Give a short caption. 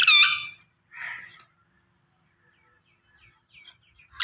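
Budgerigars calling: a quick run of about five calls, each falling in pitch.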